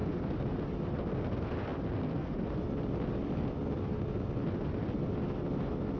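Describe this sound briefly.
Honda XR250 Tornado's single-cylinder four-stroke engine running steadily near top speed, about 145 km/h, through an aftermarket Protork 2 exhaust, with heavy wind rush on the microphone.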